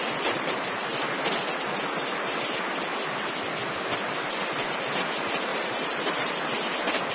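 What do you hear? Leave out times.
Ocean surf breaking and washing in: a steady rushing hiss with a fine crackle of foam.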